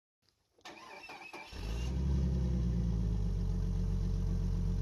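A car engine being started: the starter cranks briefly about a second in, the engine catches just under two seconds in, and it then runs loud and steady.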